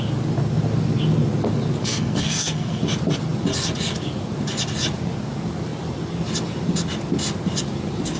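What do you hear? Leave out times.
Felt-tip marker writing on a sheet of paper: faint short hissing strokes of the tip across the paper, coming in clusters with brief pauses between letters and numbers.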